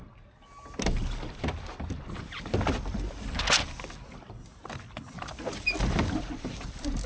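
Water splashing and lapping against a Laser dinghy's hull in irregular surges, starting about half a second in after a quieter start.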